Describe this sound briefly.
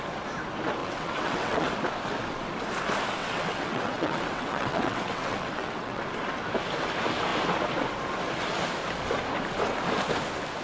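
Open water sloshing and splashing.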